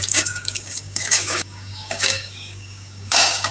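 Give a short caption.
A few light clinks and knocks of a metal strainer and bowl being handled, scattered at irregular intervals, over a low steady hum.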